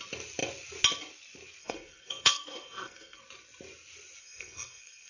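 A metal spoon scraping and knocking against the inside of a metal pressure cooker while stirring potatoes frying in butter, with a steady sizzle underneath. The knocks come often in the first three seconds, the loudest about two and a half seconds in, then thin out.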